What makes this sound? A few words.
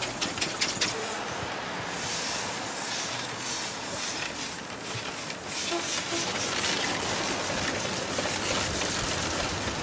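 steam car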